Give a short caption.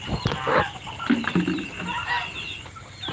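Domestic chickens roosting at night, giving scattered low clucks and murmurs.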